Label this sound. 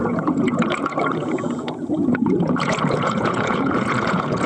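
bubbles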